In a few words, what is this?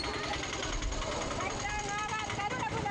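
crowd chanting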